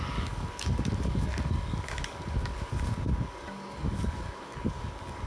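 Handling noise: the phone rubbing and bumping in the hand as a seasoning packet is picked up and rustled, with a few sharp clicks and a faint steady high tone throughout. The rumbling is loudest in the first half.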